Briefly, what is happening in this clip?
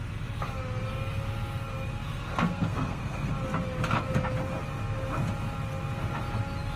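JCB 3DX backhoe loader at work with its backhoe arm.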